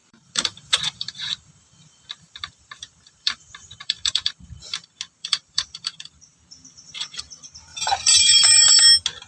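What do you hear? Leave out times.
Scattered clicks and light metal taps from hands fitting parts of a Yamaha Mio scooter engine's cylinder and cam-chain area.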